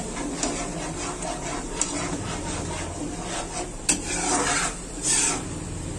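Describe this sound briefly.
Metal spatula stirring and scraping a thick masala paste in a metal kadai, with clinks against the pan.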